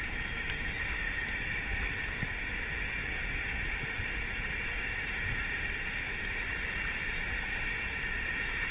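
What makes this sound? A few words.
river water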